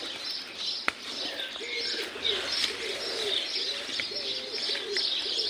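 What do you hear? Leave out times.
A dove cooing.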